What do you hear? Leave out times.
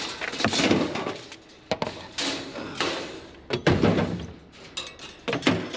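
Scrap metal clanking and rattling against a wire-mesh trailer cage as a piece is pushed in through the mesh: a series of sharp knocks and clatters with rattling after them.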